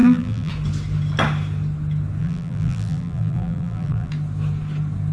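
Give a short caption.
Steady low electrical hum, with a few light clicks and taps as pistachio pieces are set by hand onto a slate serving board.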